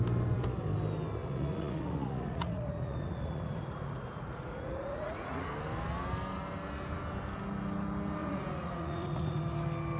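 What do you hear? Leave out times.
RC model airplane's motor and propeller whining as the plane flies around.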